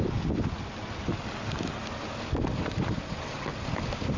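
Subaru BRZ R's 2.0-litre flat-four boxer engine idling, with an uneven low rumble that surges now and then.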